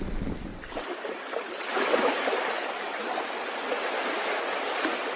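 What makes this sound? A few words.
wind and water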